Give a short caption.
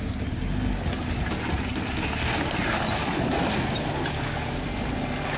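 Jeep Wrangler TJ engine running low and steady as it crawls through a rocky creek, with scattered clicks of tyres over rocks.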